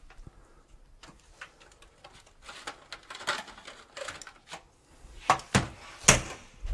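Scattered clicks, knocks and scrapes of seat-mounting hardware being handled while a car seat is worked into its floor bolt holes. The loudest knocks come about five and a half and six and a half seconds in, with a low rumble near the end.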